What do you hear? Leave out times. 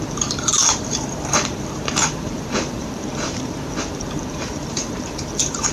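Close-miked biting and chewing of crispy purple sweet potato chips: sharp, irregular crunches, a few much louder bites, with quieter chewing in between.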